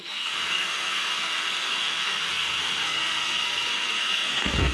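Cordless drill running steadily as it bores a pilot hole through the metal door of an old insulated ice box, with a constant high whine over the drilling noise. A low thump comes near the end, just before the drill stops.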